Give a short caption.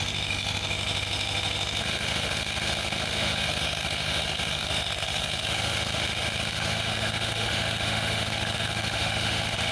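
An old vehicle's engine running steadily at low speed as it backs up onto a trailer under its own power.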